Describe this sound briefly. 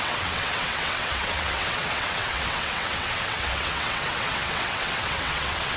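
A steady hiss with no distinct events; the soldering itself makes no sound that stands out.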